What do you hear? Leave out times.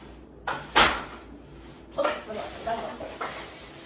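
Window blinds being handled: several sharp clacks and knocks.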